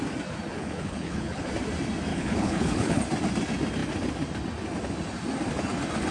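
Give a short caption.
Covered hopper cars of a freight train rolling past close by: a steady rumble of steel wheels on rail with a clickety-clack over the rail joints, swelling and easing slightly as the cars go by.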